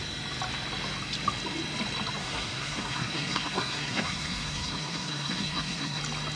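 Water running and trickling from a tap, with small splashes, over a steady low hum.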